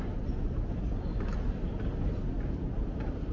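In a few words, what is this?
footsteps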